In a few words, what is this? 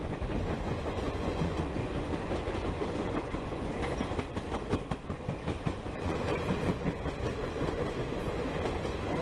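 train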